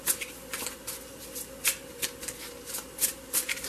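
A deck of tarot cards being shuffled by hand: a quiet, irregular run of soft card clicks.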